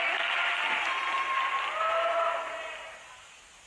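Audience cheering and applauding, with a few drawn-out shouts, dying away over the second half.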